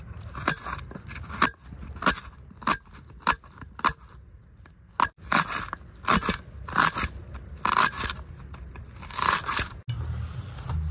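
Knife cutting food on a board: a run of sharp cuts at irregular intervals, roughly one every half second, with a couple of longer scraping strokes near the end.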